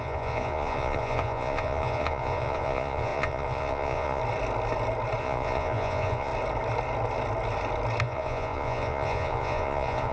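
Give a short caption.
Steady wind rumble buffeting a handlebar-mounted GoPro Hero 4's microphone on a moving bicycle, mixed with tyre and road noise, with a few light clicks from bumps.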